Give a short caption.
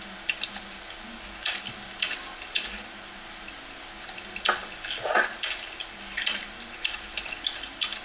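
Scattered, irregular sharp clicks and ticks over a steady low hum.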